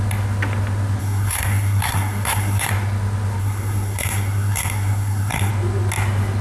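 Computer mouse clicking about ten times at uneven intervals, over a steady low hum.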